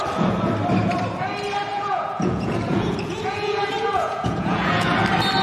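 A handball bouncing on an indoor court during play, with players' voices calling out over it.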